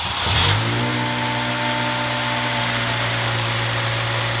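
Honda K20A four-cylinder engine of a 2003 Civic Type R (EP3) catching on the starter: a moment of cranking, revs rising within the first second, then settling into a steady idle. It is starting and running smoothly.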